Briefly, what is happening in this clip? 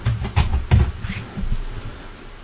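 Computer keyboard and mouse clicks, a few light taps at irregular intervals, over a low steady hum.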